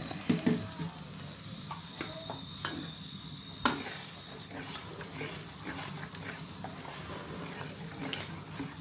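Blended onion paste sizzling and bubbling in hot oil in a non-stick pot, with a spatula stirring and scraping it and a sharp knock about three and a half seconds in.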